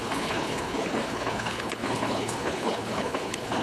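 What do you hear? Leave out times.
Running sound of a Hankyu 8000-series electric train (set 8003F, Toshiba GTO inverter): a steady rumble with a low hum and scattered rail clicks.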